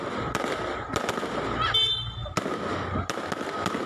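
Aerial fireworks shells bursting overhead: repeated sharp bangs, roughly one a second, over a continuous crackling from the burning stars.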